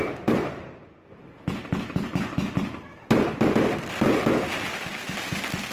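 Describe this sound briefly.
Aerial fireworks launching and bursting overhead.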